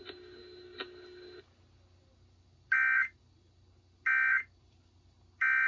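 Emergency Alert System end-of-message signal from a NOAA Weather Radio broadcast: three short bursts of warbling SAME data tones, about 1.4 seconds apart, marking the end of the warning. Before them a faint steady tone with two clicks cuts off about one and a half seconds in.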